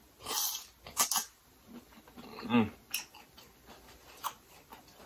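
A man eating a sauce-coated tiger prawn close to the microphone: soft wet mouth clicks and smacks, a short breathy sound under half a second in, and a brief hummed "mm" about two and a half seconds in.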